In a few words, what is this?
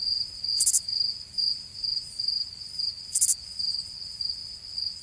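cricket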